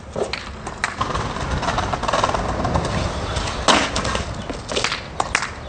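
Skateboard wheels rolling on rough concrete, then a loud sharp smack about three and a half seconds in as the board comes down from a stair jump, followed by several lighter clacks of the loose board hitting the ground after the skater bails.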